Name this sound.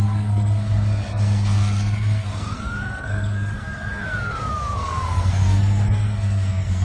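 fire truck siren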